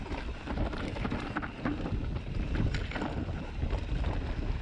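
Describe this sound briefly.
Mountain bike descending a rough dirt and rock trail, heard close up from the bike: wind buffeting the microphone over the rumble of tyres on dirt and stones, with a constant patter of small knocks and rattles from the bike over the bumps.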